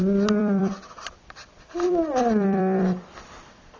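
A husky 'talking': a long, level, pitched call that stops about a second in, then a second call about two seconds in that starts high and slides down in pitch. A single sharp click sounds about half a second in.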